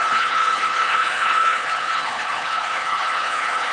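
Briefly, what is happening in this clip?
Handheld hair dryer running steadily on high: a rush of blown air with a steady high whine from its motor.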